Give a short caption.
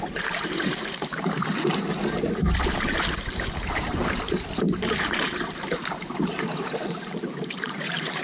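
Kayak paddling: a double-bladed paddle dipping and splashing in the water stroke after stroke, with irregular knocks.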